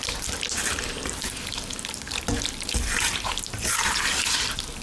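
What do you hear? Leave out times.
A silicone spatula stirring chicken and vegetables in a wet miso sauce in a metal wok: irregular taps and scrapes against the pan with wet squelching of the sauce.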